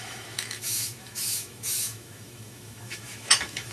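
Aerosol spray paint can giving three short bursts of hiss about half a second apart, followed near the end by a single sharp click.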